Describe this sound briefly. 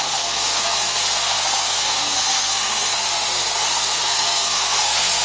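Automatic bottle-cap assembly machine running: a steady whirring, hissing mechanical noise from its feeder, conveyor and pneumatic pressing heads.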